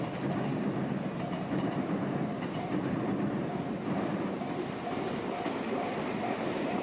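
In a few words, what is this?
railroad crossing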